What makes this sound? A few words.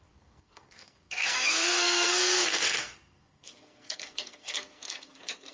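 drill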